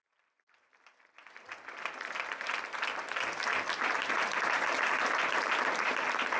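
Audience applause that starts out of silence about one and a half seconds in and builds quickly to a steady, dense clapping.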